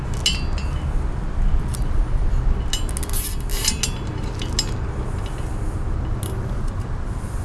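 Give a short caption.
Galvanized anchor chain clinking and rattling against the steel shank of a Delta plow anchor as hands thread a zip tie through a link.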